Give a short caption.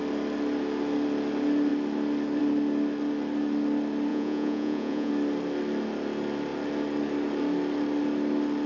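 Boat's outboard motor running steadily at a constant speed, an even engine drone that holds the same pitch throughout.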